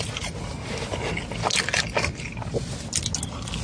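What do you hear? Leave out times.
A person chewing and biting pepperoni pizza close to the microphone.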